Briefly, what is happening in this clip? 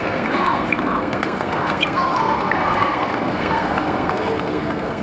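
Busy sports-hall ambience: many voices chattering over a faint steady hum, with scattered sharp clicks of table tennis balls striking bats and tables.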